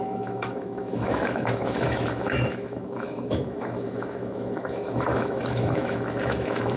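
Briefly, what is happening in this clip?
Wooden spoon stirring a thick stew of curried chicken feet, potatoes and carrots in a metal pot, with irregular light knocks of the spoon against the pot and wet sloshing of the stew.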